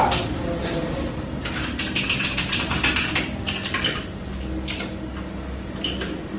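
Irregular light clicks and taps, with a knock just after the start and a quick, dense run of clicks about one and a half to three and a half seconds in.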